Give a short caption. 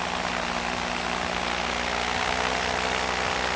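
Paramotor engine and propeller running steadily in flight, with wind rushing past.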